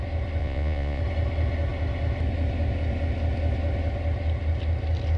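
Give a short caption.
NoHAB diesel locomotive's EMD 567 two-stroke engine idling steadily with a fast, even low throb.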